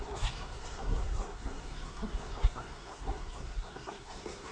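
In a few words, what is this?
chicken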